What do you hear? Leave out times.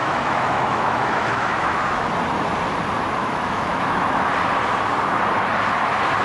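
Steady noise of multi-lane freeway traffic passing below, cars and trucks on the road.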